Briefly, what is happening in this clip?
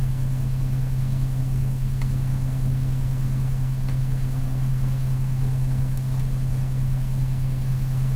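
A steady low hum with a few faint clicks scattered through it.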